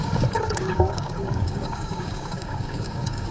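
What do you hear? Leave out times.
Underwater sound on a scuba dive: a low, steady rumble.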